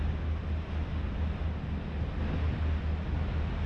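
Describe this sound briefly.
Harbour ferry underway, its engine running with a steady low drone, under a steady rush of wind and water.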